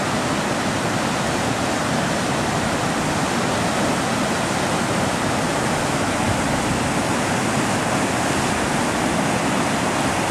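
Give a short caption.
Whitewater rushing steadily through the concrete channel of a canoe-kayak slalom course, a constant hiss of rapids.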